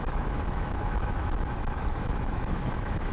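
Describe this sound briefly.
Wind buffeting the microphone on a fast-moving electric bike, with a faint steady electric-motor whine underneath. The stock Tuttio motor is being pushed at about double its rated continuous power by a Far Driver controller.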